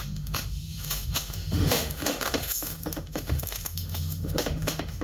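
Box cutter cutting and prying at a sealed cardboard box: a run of irregular crackling, scraping and tearing of the cardboard as the top is worked open.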